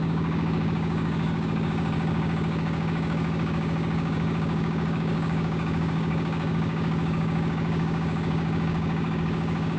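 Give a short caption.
BA02S automatic clay brick extruding machine running steadily with a constant mechanical hum.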